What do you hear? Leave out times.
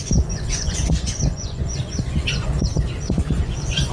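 Fowl clucking amid many short, high chirps from small birds, over a steady low rumble.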